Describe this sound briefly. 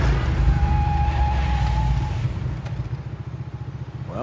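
A heavy tanker truck drives along a city street.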